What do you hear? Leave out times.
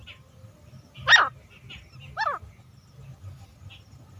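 Female grey francolin (teetar) calling.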